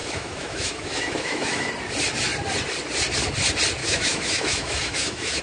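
Paintbrush scrubbing back and forth on a wooden boat hull, brushing on epoxy primer in quick, scratchy strokes. The strokes become faster and more regular from about two seconds in, at roughly four a second.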